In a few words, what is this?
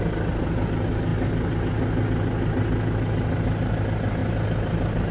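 van engine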